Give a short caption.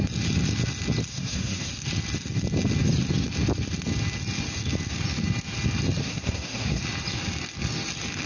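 Stick (shielded metal arc) welding: the electrode's arc crackles and sizzles steadily as a bead is laid.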